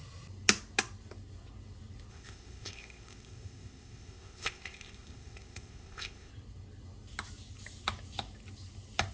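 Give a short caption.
Kitchen prep noises: scattered light clicks and knocks of utensils and dishes being handled, a few sharp taps at a time, over a faint steady low hum.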